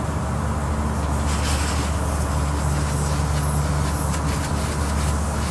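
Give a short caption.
Pressurised gas hissing steadily out of a crack at a bad bend in the copper TXV equalizing tube, a leak large enough to hear without a detector. Under it runs a steady low machinery hum.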